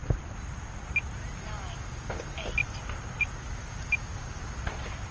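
Low steady wind rumble on the microphone, with four short high beeps spread over a few seconds.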